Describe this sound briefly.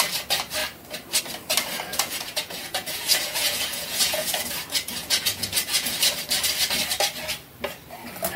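A wooden stick stirring wood sealer in a metal can, scraping and clicking steadily against the can's sides and bottom.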